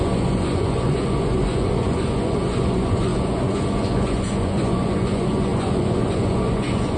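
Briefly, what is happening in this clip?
Komori Lithrone L428 four-colour sheet-fed offset printing press running in production, feeding and printing sheets: a loud, steady, dense mechanical clatter with a continuous whine.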